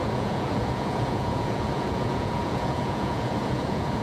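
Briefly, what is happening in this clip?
Beijing Subway Line 7 train running through the tunnel, heard from inside the carriage: a steady rumble of wheels on rail with a constant whine held throughout.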